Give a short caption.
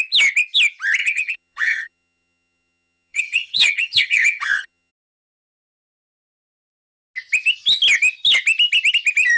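Young male white-rumped shama singing.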